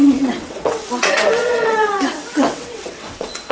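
A young child's wordless voice: a short sound early on, then one long drawn-out call that rises and falls in pitch. A few light clicks near the end come from plastic eggs knocking on the hard wooden floor.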